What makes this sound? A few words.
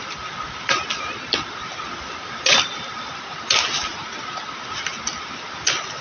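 cassava roots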